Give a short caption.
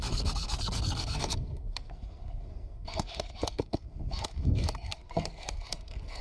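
Airsoft gunfire.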